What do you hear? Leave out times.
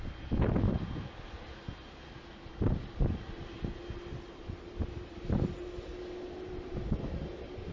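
Taxiing twin-engine jet airliners at low idle thrust: a steady engine hum with a faint high whine. Irregular gusts of wind buffet the microphone throughout and are the loudest sound.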